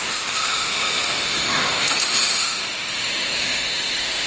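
Arc welding by a robotic welder: a steady hiss with crackling, a cluster of sharper crackles about two seconds in.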